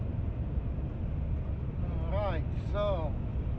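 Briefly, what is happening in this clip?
Road train's diesel engine and tyre noise heard steadily from inside the cab at cruising speed. A voice breaks in briefly a few times.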